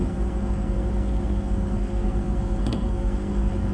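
Steady low electrical hum with a single computer mouse click about three seconds in, the click of the paint-bucket fill.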